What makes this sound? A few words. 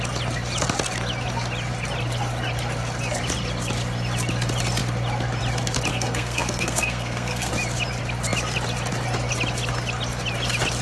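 quail chick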